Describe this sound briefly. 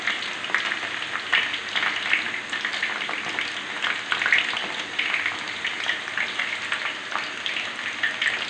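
Ketupat palas, leaf-wrapped glutinous rice parcels, deep-frying in a wok of hot oil: a steady sizzle dense with small crackles and pops.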